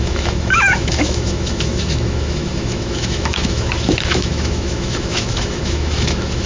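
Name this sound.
puppy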